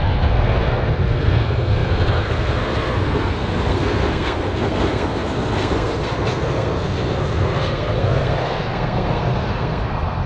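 Jet airliner engines on landing approach: a steady rushing noise with a faint high whine, easing off slightly near the end.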